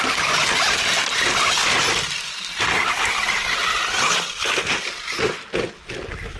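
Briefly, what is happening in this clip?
Traxxas Slash 4x4 RC truck driving on dirt and gravel: the electric motor whining and tyres churning in long swells as it accelerates and slows, with scattered clicks and knocks of gravel and bumps.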